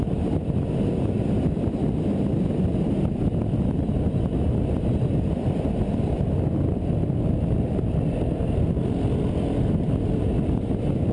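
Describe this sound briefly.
Enduro dirt bike riding fast on a dirt track: the engine running under load mixed with wind rush over the microphone, a loud, steady din.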